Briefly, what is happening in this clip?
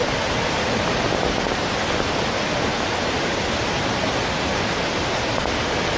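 Steady rush of waterfall stream water pouring over rocks.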